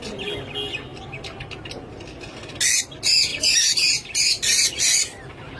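Peach-faced lovebirds calling: soft chatter, then about three seconds in a quick run of about six shrill, harsh squawks over two seconds.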